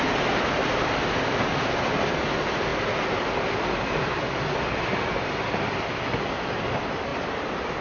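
Open-sided railroad passenger cars rolling past on the track: a steady rushing noise of wheels on rail that eases off slightly.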